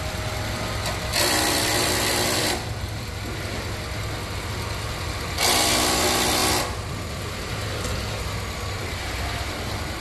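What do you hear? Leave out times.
A 2008 GM/Chevrolet 4.8-litre gasoline V8 running in the truck.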